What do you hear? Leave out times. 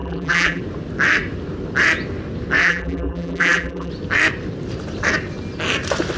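Mallard ducks quacking in long series.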